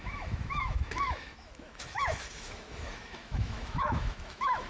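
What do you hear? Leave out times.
A noisy dog yipping and whining over and over in short, high calls that fall in pitch, with a low rumble underneath.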